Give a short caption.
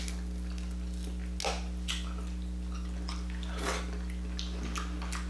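Boiled seafood shells being cracked and picked apart by hand.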